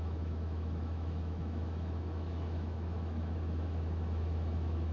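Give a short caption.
Steady driving noise inside a car's cabin on a wet road.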